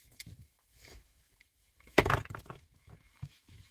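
Loose limestone blocks being set down and knocked against one another while a stone hearth is built up by hand. A few soft knocks and scrapes, with one loud stone-on-stone clack about two seconds in.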